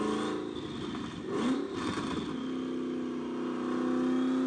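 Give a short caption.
Ford GT's twin-turbocharged 5.4-litre V8 revving on a chassis dyno, its note climbing and falling several times. Over it.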